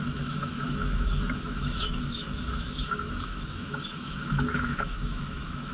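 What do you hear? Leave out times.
Outdoor yard ambience: a steady low rumble with faint, scattered short bird chirps.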